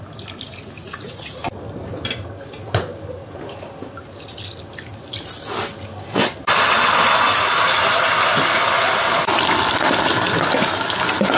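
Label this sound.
frying pan, whisk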